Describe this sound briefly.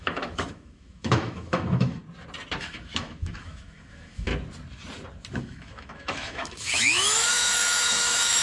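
Scattered clicks and knocks of tools being handled.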